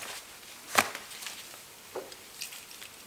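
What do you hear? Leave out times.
Light clicks and knocks of hot rubber intake manifolds being lifted out of a pot of water and set down on the workbench, with water pouring out of them back into the pot.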